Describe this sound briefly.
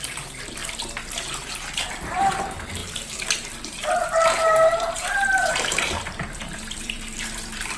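Tap water running and splashing over peeled cassava pieces as they are rubbed clean by hand in a plastic colander in a sink.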